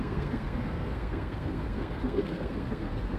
A waterspout fountain (near the bubbly drainage), a cafe with clattering tableware and chatting people at a busy crossroads, traffic, wind shaking ropes on flagpoles, in a distance workers building a stage for a campus festival, some gulls crying.
Binaural recording, Zoom F4 recorder, Soundman OKM II Klassik microphones with wind protection